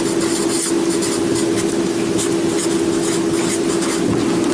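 Felt-tip marker writing on paper: a run of short, faint scratching strokes, over a faint steady hum.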